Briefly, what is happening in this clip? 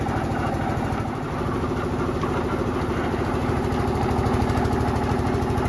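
Engine-driven three-roller sugarcane crusher running steadily as cane stalks are fed through its geared steel rollers.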